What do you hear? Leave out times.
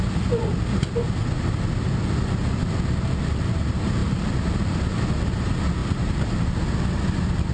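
The B-25 Mitchell's twin Wright R-2600 radial engines running steadily, heard from inside the cockpit as a dense, low drone.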